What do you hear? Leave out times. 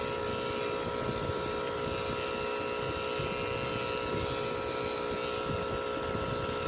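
Cartridge tattoo pen running with a steady electric hum as it works the needle into skin.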